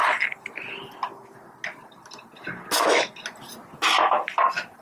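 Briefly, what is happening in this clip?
Flathead screwdriver prying a timer switch out of a plastic grinder chassis: a series of irregular clicks and knocks of metal and plastic.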